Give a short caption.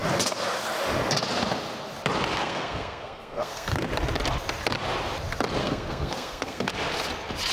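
Skateboard riding on ramp-armor-surfaced mini ramps: wheels rolling, with repeated sharp clacks and knocks as the board hits the ramps and slides across a metal rail, in a string of short cuts.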